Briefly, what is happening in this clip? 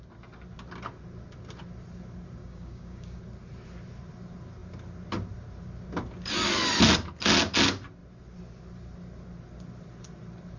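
Cordless drill/driver driving screws into the plastic cabinet of a dehumidifier.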